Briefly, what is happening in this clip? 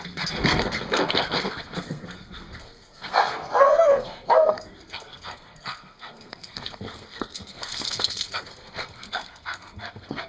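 An excited beagle scampering about, whimpering and panting.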